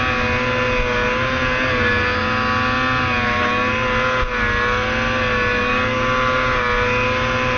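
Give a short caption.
Ski-Doo snowmobile engine under way.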